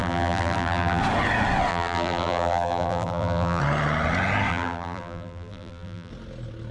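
Off-road pickup truck engine revving hard under load on a loose, muddy track, with heavy tyre and gravel noise; the revs climb about three seconds in, then drop away about five seconds in, leaving the engine running more quietly.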